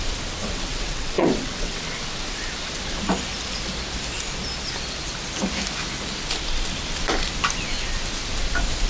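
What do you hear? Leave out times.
Outdoor ambience with faint bird chirps over a steady low hum, broken by a few scattered light knocks and taps.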